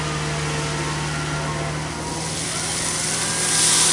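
Diesel engine of a crawler crane working as a dragline, running steadily under load with a low drone. In the second half a rushing hiss builds as the dragline bucket pours out its load of gravel.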